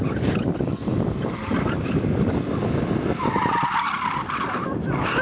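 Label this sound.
car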